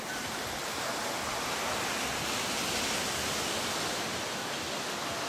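Steady rush of ocean surf on a sandy beach.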